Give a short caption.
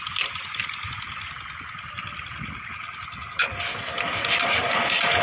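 Small diesel irrigation pumpset engine being hand-cranked into life.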